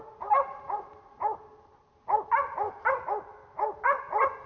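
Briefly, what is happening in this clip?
Mountain cur squirrel dog tree-barking at a treed squirrel.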